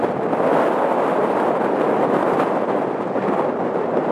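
Rolls-Royce turbofan engines of a Boeing 787-8 running as the airliner rolls along the runway, a steady rushing jet noise.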